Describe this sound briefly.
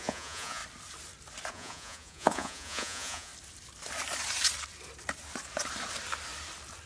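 Round-nose trowel stirring a damp refractory cement mix in a plastic bowl: repeated soft scraping, with a few sharp clicks.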